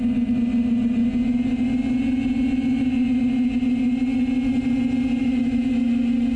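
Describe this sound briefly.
An FPV quadcopter's electric motors and propellers buzz steadily, heard from on board. The pitch dips slightly and rises again with the throttle, over a low rumble.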